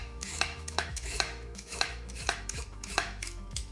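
Handheld vegetable peeler scraping strips of skin off a daikon radish in quick, even strokes, about two or three a second, each a short sharp rasp.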